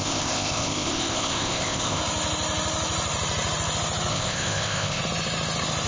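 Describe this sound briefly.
Small engine of a walk-behind brush mower running steadily under load as it cuts through undergrowth, its note wavering slightly.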